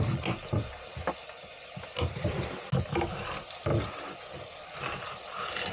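Kitchen knife chopping a long green pepper on a wooden cutting board: about ten sharp knocks of the blade striking the board, unevenly spaced with short pauses.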